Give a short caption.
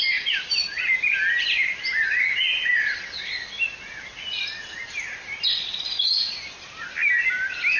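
Small birds chirping and twittering, many short overlapping calls coming in bouts with brief lulls between them.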